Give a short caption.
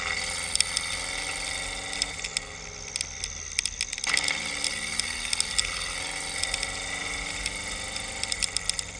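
Subaru WRX's turbocharged flat-four running on a Carberry rotational-idle anti-lag tune.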